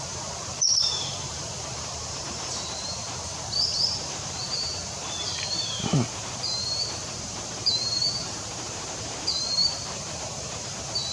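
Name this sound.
bird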